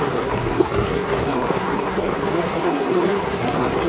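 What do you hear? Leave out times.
Fast river rushing over rocks in a whitewater rapid close to the microphone: a steady, even rush of water, with a few brief small splashes.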